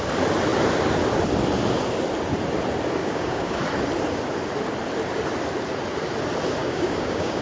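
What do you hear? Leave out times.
Rough sea surf breaking and washing over rocks close by, a continuous rushing wash that swells louder a few times as waves break, with wind buffeting the microphone.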